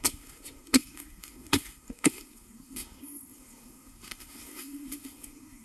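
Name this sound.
hoe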